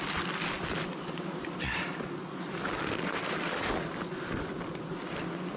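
Swarm of wild honeybees buzzing steadily, stirred up as their nest is smoked. A sharp knock about one and a half seconds in, and rustling a second or two later.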